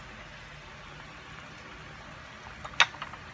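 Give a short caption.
Pot of sinigang sa miso (fish and miso sour soup) boiling.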